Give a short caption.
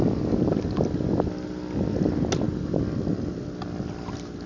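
Motorboat engine running with a steady, even drone, slowly fading.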